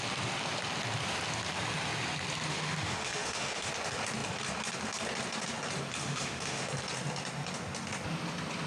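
Model railway train of keg wagons running on the track, with a low rumbling hum at first, then from about three seconds in a rapid, uneven run of light clicks as the wheels pass over the rail joints.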